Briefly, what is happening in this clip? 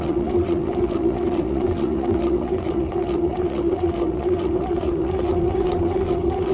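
Domestic sewing machine top stitching slowly through a thick leather strap.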